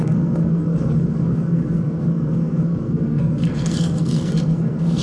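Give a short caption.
Light handling of small drone parts and screws on a workbench: a few faint clicks.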